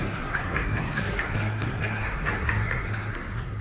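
A school string orchestra playing faintly in the background, heard as held low notes under a steady hum, with light ticking over it.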